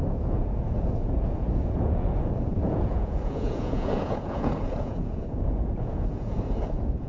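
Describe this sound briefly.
Wind rushing over the microphone of a skier moving fast downhill, with the hiss and scrape of skis on snow swelling with each turn.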